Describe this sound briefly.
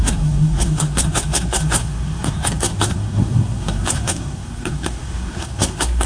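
Barbed felting needle stabbing repeatedly through wool, a quick tick with each stab.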